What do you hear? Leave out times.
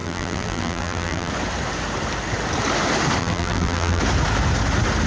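Wind rushing and buffeting over the microphone, swelling and easing in gusts.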